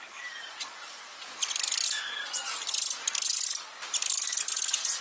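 High-pitched, rapidly pulsing insect buzz in several bursts over about three seconds, starting about one and a half seconds in. Faint bird chirps sound under it.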